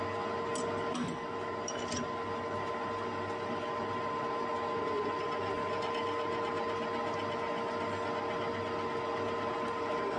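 Metal lathe running steadily with a whirring gear whine, and a sharp metallic knock about half a second in. Near the end a large twist drill in the tailstock starts boring into the spinning steel workpiece, and the sound grows louder.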